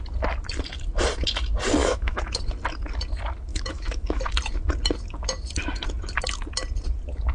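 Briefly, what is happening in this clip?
Close-up chewing and biting of spicy strips, with chopsticks clicking and scraping on a ceramic plate in many short irregular sounds.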